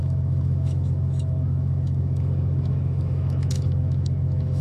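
A steady low machine hum, with a few scattered small clicks and taps from a small screwdriver working at the brush holder and brush spring of a DeWalt angle grinder.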